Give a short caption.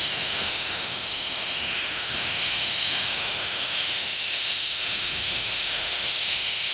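Miniature 15-inch gauge steam locomotive venting steam.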